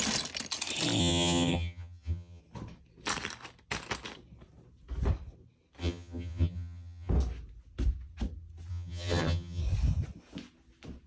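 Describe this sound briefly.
Hands rummaging through loose Lego bricks in a clear plastic storage bin.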